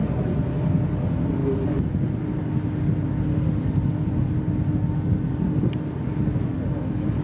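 Ferry's engines running under way, a steady low drone with a constant hum, heard on board.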